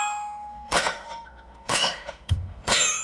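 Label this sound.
pistol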